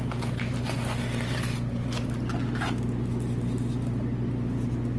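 A steady low hum, with a few faint soft ticks and rustles in the first half, from graham cracker crumbs being rubbed between fingers and sprinkled over the pudding cups.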